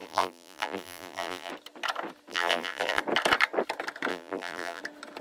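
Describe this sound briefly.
Dense, irregular clicks, taps and scrapes of hands working plastic parts, tubing and fittings inside a Bryant furnace cabinet, with a faint steady hum underneath.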